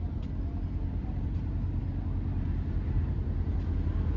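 Inboard engine of a FriendShip passenger boat idling steadily while moored at the dock, a low, even engine sound.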